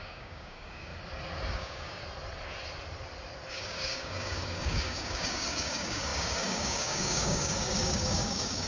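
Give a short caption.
Dassault Falcon trijet business jet on landing approach with its gear down. The jet engine noise grows steadily louder.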